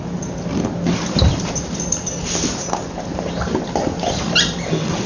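Dogs crunching and chewing dog biscuits: scattered short, crisp cracks and clicks as the biscuits break, with a brief high rising squeak about four and a half seconds in.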